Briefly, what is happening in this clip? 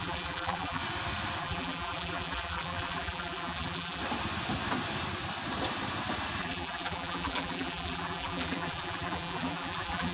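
Komatsu crawler bulldozer's diesel engine running steadily as it pushes soil, under a constant hiss.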